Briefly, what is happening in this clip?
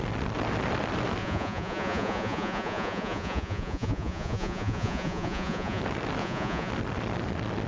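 Wind rushing over the microphone of a quadcopter's onboard camera in flight, with a steady low hum from its motors and propellers underneath.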